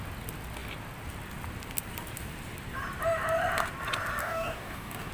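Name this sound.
rooster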